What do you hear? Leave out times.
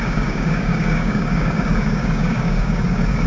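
Inflatable boat's engine running with a steady low rumble as it holds near the platform.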